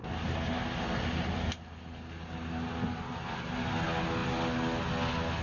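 Piston propeller engine of a small seaplane heard from inside the cabin, a steady engine drone. It drops suddenly about one and a half seconds in, then builds up and holds steady.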